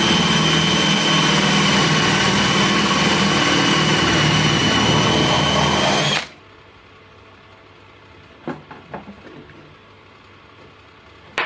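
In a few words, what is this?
drill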